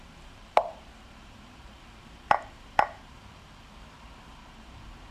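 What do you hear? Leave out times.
Lichess board move sounds from the chess site: about a dozen short, clicky plops in quick succession, one for each move played by either side in a fast bullet game.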